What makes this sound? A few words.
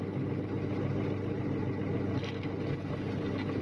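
meat grinder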